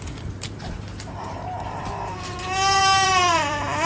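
Infant crying: a faint fretful sound about halfway in, then one long wail through the second half that drops in pitch at its end.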